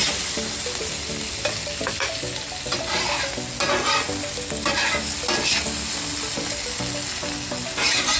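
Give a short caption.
Beef tenderloin steak bites sizzling in garlic butter on a hot flat-top griddle. A metal spatula scrapes and clacks against the steel plate in irregular strokes as the bites are tossed.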